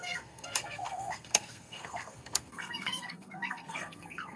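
An animal calling repeatedly in short calls that bend up and down in pitch. Three sharp clicks come through as small metal engine parts are handled on the bench.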